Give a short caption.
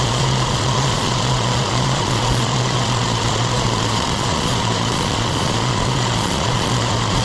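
Aerobatic biplane's piston engine and propeller running at a steady pitch, heard from the wing with loud wind rush.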